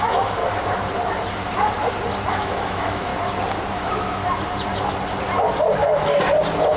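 A dog barking now and then, with a quick run of barks near the end, over a steady low background hum.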